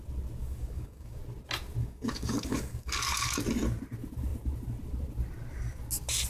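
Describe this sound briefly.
A few short bursts of crinkling and crunching.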